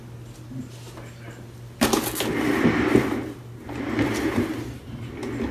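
Cat exercise wheel rolling and rumbling under a running Maine Coon, starting suddenly about one and a half seconds in and coming in three stretches with short lulls between them.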